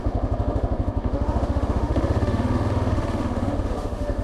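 Kawasaki KLR650's single-cylinder four-stroke engine running as the dual-sport bike rides along a sandy dirt trail, with an even pulsing exhaust beat; the revs rise a little about two seconds in.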